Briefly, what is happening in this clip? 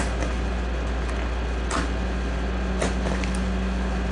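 Sticky honey slime being stretched and pressed by hand, giving a handful of sharp pops and clicks.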